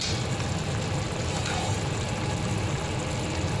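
Chicken liver adobo simmering in its soy sauce braise in a frying pan: a steady, even bubbling sizzle. A short utensil knock sounds right at the start.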